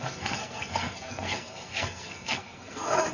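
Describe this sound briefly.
Thick tomato gravy simmering in a kadai, with small bubbles popping.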